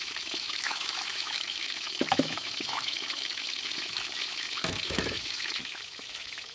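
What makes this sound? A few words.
frying oil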